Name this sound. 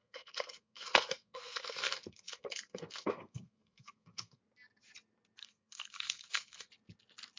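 card pack wrapper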